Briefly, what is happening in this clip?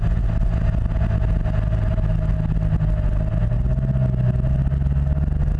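Yamaha T-Max XP500 maxi-scooter's 500 cc parallel-twin engine running under way, its note rising and falling gently several times with the throttle. A steady thin whine sits above it throughout.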